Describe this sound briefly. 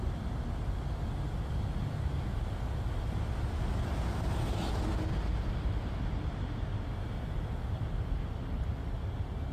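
Steady low rumble of construction machinery and road traffic.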